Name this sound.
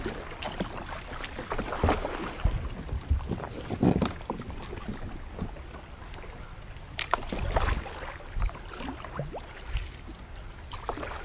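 kayak paddling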